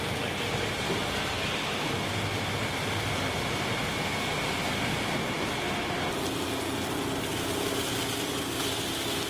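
Steady drone of winery crush-pad machinery working a grape delivery. A high whine runs until about six seconds in, then gives way to a lower hum.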